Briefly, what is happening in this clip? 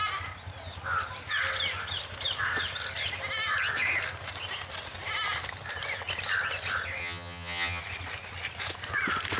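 Flock of goats and sheep bleating.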